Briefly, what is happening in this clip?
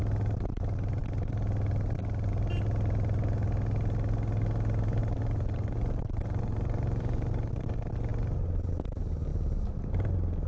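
Royal Enfield Classic 350's single-cylinder engine running under way, heard from on the motorcycle.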